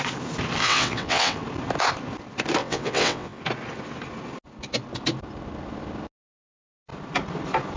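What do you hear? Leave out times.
Clear plastic storage bins and fridge drawers being handled: a run of slides, knocks and sharp plastic clacks and taps, one after another.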